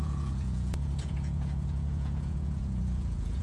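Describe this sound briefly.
Chevrolet Corvair's air-cooled flat-six engine heard from inside the cabin while driving, its revs rising and falling as it pulls away and changes speed.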